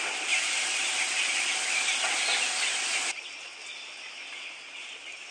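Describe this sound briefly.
A crowd of broiler chicks peeping together as a dense, high chatter over a steady hiss.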